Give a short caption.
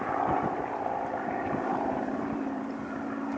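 Rolls-Royce V12 piston engine of a World War II fighter flying a display pass overhead. It runs steadily.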